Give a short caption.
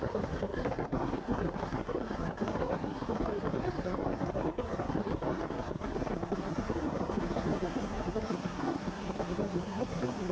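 A motorboat's engine running at a steady speed with a constant hum, under the rush of wind and water.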